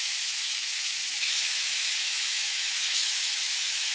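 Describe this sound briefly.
Masala-coated fish frying in hot oil in a pan: a steady sizzle.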